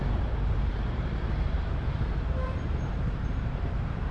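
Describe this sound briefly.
City road traffic: a steady low rumble of passing cars.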